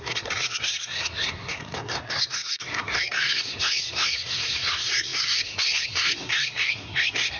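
A crowd of parrots calling at once: many short, high-pitched squeals and chirps overlapping without a break, growing denser about two and a half seconds in.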